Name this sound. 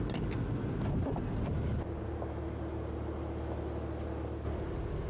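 car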